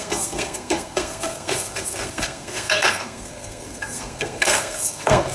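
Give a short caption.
Hands rolling and pressing a log of dough on a wooden cutting board.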